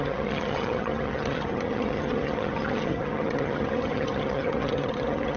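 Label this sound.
boat engine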